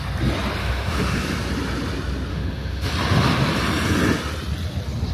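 Small waves lapping and washing onto a sandy beach, with one louder wash about two and a half seconds in that lasts a little over a second, over a low rumble of wind on the microphone.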